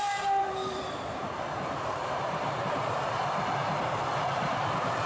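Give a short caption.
EP1M electric locomotive's typhon air horn sounding two blasts.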